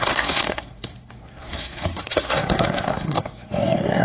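Foil Pokémon booster pack wrapper crinkling and tearing open, busiest in the first second, then softer scattered rustling as the pack is handled.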